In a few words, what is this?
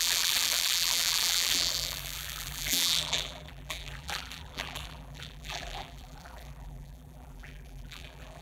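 spray gun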